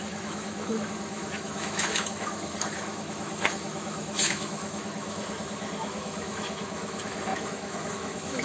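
Shallow stream water trickling and lapping faintly, with a few small clicks or splashes from hands working in the water, over a steady low hum.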